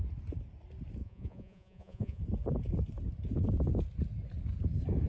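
Wind buffeting the microphone: a low rumble in uneven gusts that grows louder through the second half.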